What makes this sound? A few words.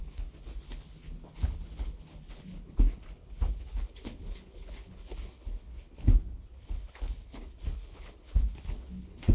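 thumps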